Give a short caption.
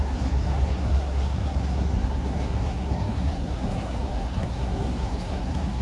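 Steady trickling and rushing of a shallow creek, with a steady low rumble underneath and a few faint ticks.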